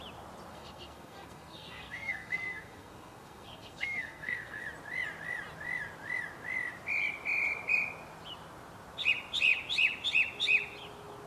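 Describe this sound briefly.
Northern mockingbird singing: a string of varied whistled phrases, several of them repeated note after note.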